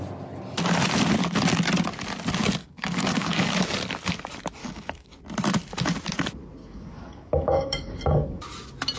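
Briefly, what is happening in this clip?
Plastic packaging rustling and crinkling as it is handled, with scattered clicks and knocks.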